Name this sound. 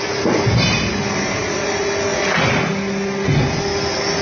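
cutting machine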